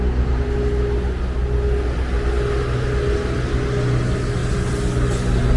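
Bus engine idling with a steady low rumble and hum. A brief hiss comes about four and a half seconds in.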